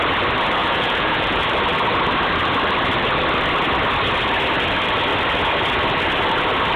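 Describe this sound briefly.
OT-64 SKOT eight-wheeled armoured personnel carrier on the move along a muddy track, its Tatra V8 diesel running steadily and very loud, heard from on board.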